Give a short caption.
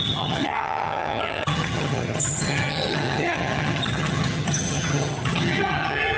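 Live basketball game sound in a large gym: a basketball bouncing on the hardwood court, mixed with indistinct shouts and calls from players. The hall gives it an echo.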